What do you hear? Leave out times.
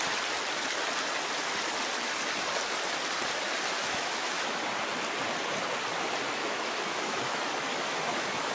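Mountain stream rushing over rocks in a canyon: a steady, even rush of water.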